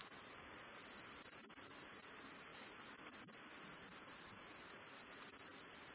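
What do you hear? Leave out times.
Cicada singing: a steady, high-pitched buzz in a rapid, even pulse that barely breaks the whole time.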